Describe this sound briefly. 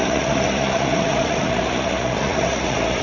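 The NASA Super Guppy Turbine's four Allison 501 turboprop engines running as the plane taxis: a steady whine over a low drone.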